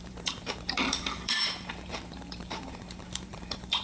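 Close-up eating sounds: a scattering of short clicks and taps from chopsticks and mussel shells, the sharpest about one and a half seconds in.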